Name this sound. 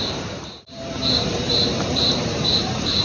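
insect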